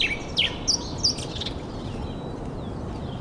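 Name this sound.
bird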